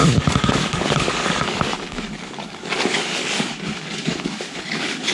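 Stiff backpack fabric crinkling and crackling as hands work a stabilizer rod through the pack's pocket, a dense run of crackles in the first two seconds, then scattered rustles.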